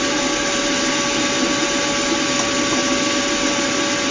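Milling machine spindle running steadily at about 1000 RPM, turning an edge finder as it is fed toward the workpiece edge: an even motor hum with a steady faint whine.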